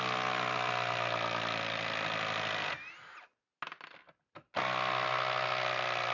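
Ryobi P238 brushless impact driver hammering two 6-inch SPAX screws back out of a wood block, one after the other. There are two runs of about three seconds each, the pitch sagging slightly during each. A short pause with a few light clicks separates them as the bit moves to the second screw.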